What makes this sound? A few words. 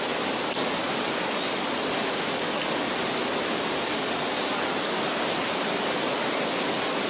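water ambience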